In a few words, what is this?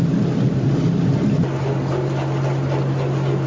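boat engine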